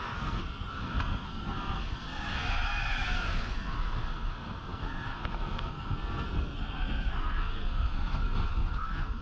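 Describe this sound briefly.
Manta roller coaster train running at speed: heavy wind buffeting on the camera microphone over a low, continuous rumble of the train on its steel track.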